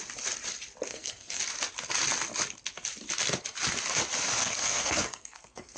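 White plastic shipping mailer crinkling and rustling as it is handled and opened.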